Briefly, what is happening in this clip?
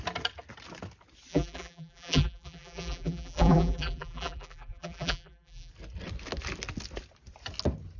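Pine logs being rolled with a cant hook onto a sawmill's steel log bed: scattered, irregular wooden knocks and thuds of log against log and against the frame.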